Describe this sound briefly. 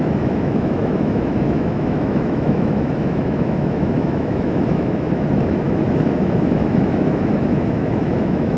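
Kawasaki Vulcan S 650 motorcycle cruising at a steady speed: a constant rush of wind and engine noise with no change in pace.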